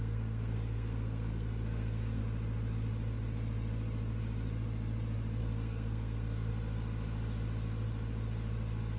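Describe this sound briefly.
Engine of road-paving machinery running at a steady speed, an even low drone.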